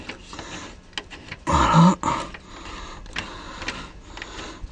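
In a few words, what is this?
hand tool work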